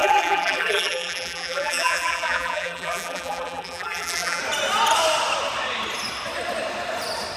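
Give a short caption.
A basketball bouncing and dribbling on a hardwood gym floor, with voices of players and spectators echoing in the gym.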